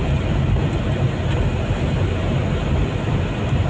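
Steady low rumble of a car driving, engine and tyres on the road, heard from inside the cabin.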